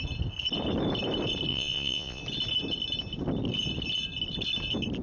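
A falconry bell on a hawk ringing almost without pause in one high tone, breaking off briefly now and then, over wind buffeting the microphone.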